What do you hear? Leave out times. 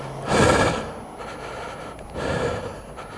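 A shaken motorcyclist breathing hard just after being rear-ended.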